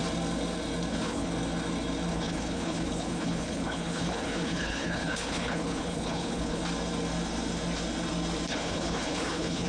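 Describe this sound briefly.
Steady low hum of a room air conditioner.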